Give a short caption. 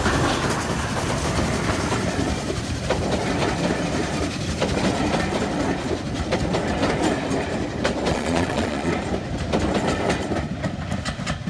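LNER Peppercorn A1 Pacific steam locomotive 60163 Tornado approaching with a train of coaches.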